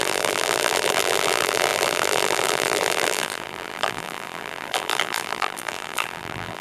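Electric sewing machine running at a steady fast stitch for about three and a half seconds, then stopping abruptly at the end of a seam. After it, a scatter of sharp clicks, knocks and cloth rustles as the blouse is handled and pulled clear, the loudest knock about six and a half seconds in.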